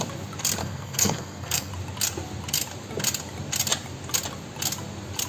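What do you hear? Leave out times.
Socket wrench ratcheting on the 14 mm fan-belt tensioner bolt.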